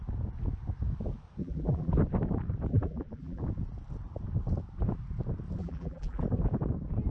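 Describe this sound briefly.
Wind buffeting the microphone: a loud rumble that rises and falls in gusts.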